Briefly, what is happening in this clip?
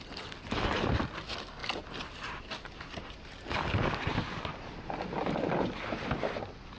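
Leaves and branches of an apple tree rustling and being handled as apples are picked by hand, in irregular bursts.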